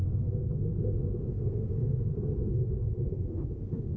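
Steady, muffled low rumble of underwater sound picked up through a sealed underwater camera housing, with a few faint clicks.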